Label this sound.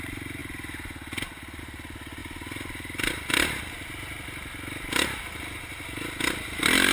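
ATV engine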